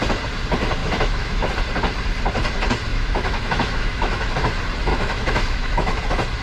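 Moving train's wheels running on the rails: a steady rumble with rapid, irregular clicking and clattering from the wheels and track.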